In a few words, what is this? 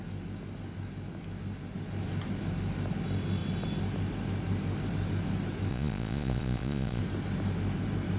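hum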